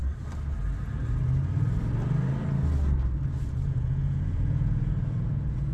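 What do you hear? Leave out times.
Vehicle engine and road noise heard from inside the cab while driving.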